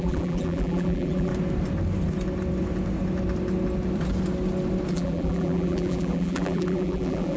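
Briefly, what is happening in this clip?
Cabin noise inside an Airbus A320 taxiing after landing: the engines at taxi idle make a steady droning hum over a continuous low rumble.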